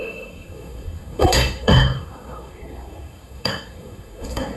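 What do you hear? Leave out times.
Silicone spatula folding egg yolks into whipped egg whites in a glass bowl.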